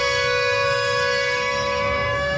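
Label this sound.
horn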